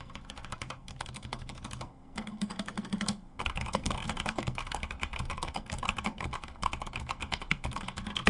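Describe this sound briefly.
Typing on an Input Club Kira mechanical keyboard fitted with tactile Hako box switches, Hako Violets and Hako Clears in turn. The keystrokes make a steady, rapid clatter broken by a few short pauses.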